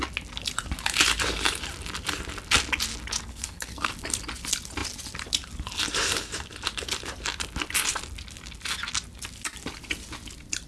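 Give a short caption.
Close-miked eating sounds of a snow crab meal: chewing, with many small crackles and snaps of crab shell being handled and broken by hand.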